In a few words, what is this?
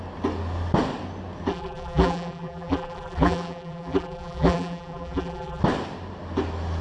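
pile driver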